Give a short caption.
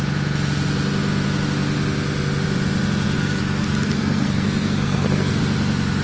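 Car engine idling steadily, a low even hum that holds without change.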